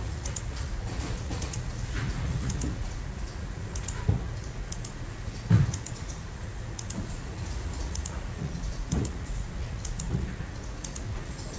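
Computer mouse clicking, short sharp clicks often in quick pairs about once a second, as shapes are selected one at a time. Over a low hum there are a few dull knocks against the desk, the loudest about five and a half seconds in.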